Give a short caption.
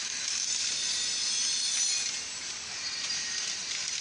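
Freight train cars rolling past a grade crossing, heard from inside a stopped car: a steady rumble with frequent clicks of the wheels over the rails.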